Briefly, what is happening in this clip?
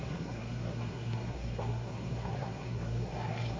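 Thick chicken caldereta sauce simmering in a pot, with scattered soft pops of bubbles over a steady low hum.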